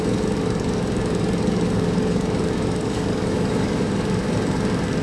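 An engine idling steadily: a low, even drone with a constant hum over it.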